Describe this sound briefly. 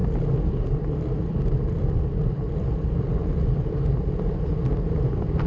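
Steady wind rush and road rumble from riding at time-trial speed, low and even, with a few faint small clicks scattered through it.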